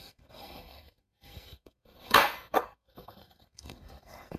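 Hands scraping and rustling while fitting parts to a portable generator's steel frame, with two sharp knocks about two and two and a half seconds in.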